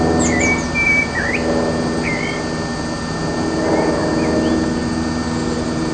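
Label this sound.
bird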